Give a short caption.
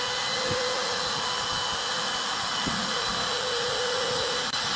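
Compact palm trim router running at speed with a steady whine, its bit cutting a shallow recess into a pine board.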